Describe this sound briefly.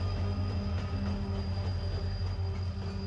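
A passenger train passing close by on a curve: wheels clacking over the rail joints with a steady high flange squeal.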